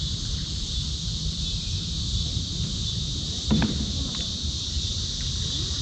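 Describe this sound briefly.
Steady chorus of insects buzzing in the riverside trees, over a low steady rumble.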